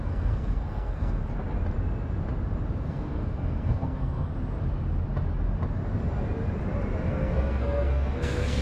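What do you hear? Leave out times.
Street traffic at a busy city intersection: cars, taxis and a city bus driving past, with a steady low engine hum under the noise of tyres and engines.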